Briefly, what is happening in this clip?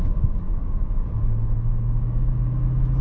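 Car engine and road noise while driving a winding mountain road, with the engine note shifting up and down.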